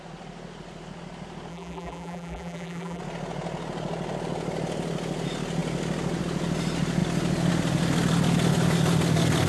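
Diesel locomotive hauling a passenger train approaches, its engine running with a steady low drone. The sound grows steadily louder throughout and is loudest at the very end as the train draws close.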